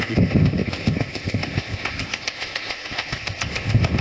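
Rain gun sprinkler running: the water jet hisses while the drive arm ticks in a rapid, even rhythm, with an uneven low rumble underneath.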